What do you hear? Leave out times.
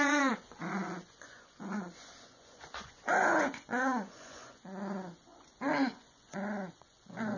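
Three-and-a-half-week-old Doberman puppies vocalizing as they play-fight.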